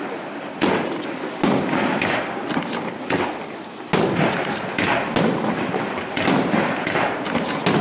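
Aerial firework shells bursting in quick, irregular succession, a sharp bang every half second to second, with crackle and rumble between the bangs.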